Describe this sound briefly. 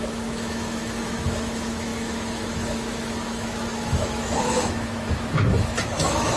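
EMCO Turn E 45 CNC lathe running with a steady mechanical hum, its spindle turning.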